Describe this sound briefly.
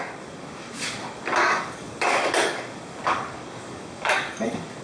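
Irregular metal clinks and clicks, about nine in all, from a wrench working the bolts of a homemade aluminium-bar screen-mesh stretcher as the mesh is tightened.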